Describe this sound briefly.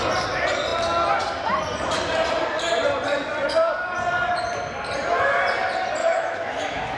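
Live game sound of a basketball being dribbled on a hardwood gym floor, with short sharp strikes throughout, under the steady voices of players and spectators in the gymnasium.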